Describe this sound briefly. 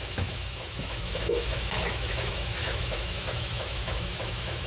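Pieces of meat sizzling as they fry in a non-stick wok, a steady hiss, with a few short knocks and clicks of utensils against the pan.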